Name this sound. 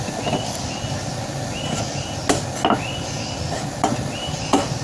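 hammer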